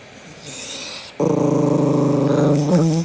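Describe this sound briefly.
Chihuahua growling in two long held growls.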